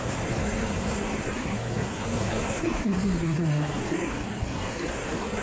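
Steady rushing background noise, with a faint distant voice a little past the middle.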